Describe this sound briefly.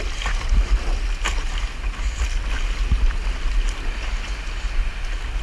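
Wind buffeting the action camera's microphone over water splashing and slapping against a windsurf board, with short splashes scattered throughout.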